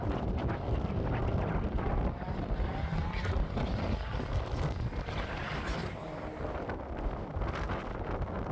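Strong wind buffeting the microphone over a sprint racing car's engine running hard round the circuit, its revs rising and falling several times in the middle.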